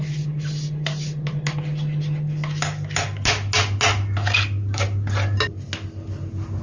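Kitchen utensil scraping and clinking against a bowl as cake batter is stirred, in a run of short scrapes and taps, over a steady low hum.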